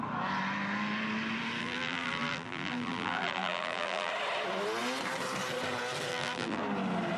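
Drift car sliding sideways under power, its engine revving with the pitch rising and falling as the throttle is worked, over loud tyre screech. There is a brief lift in the engine about two and a half seconds in before it pulls again.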